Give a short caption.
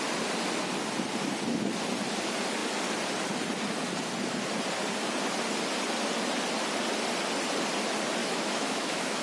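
Swollen river rushing in white-water rapids over a submerged path and past stone steps: a steady, loud rush of water.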